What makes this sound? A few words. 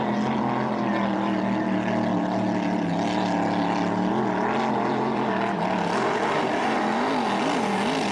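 race boat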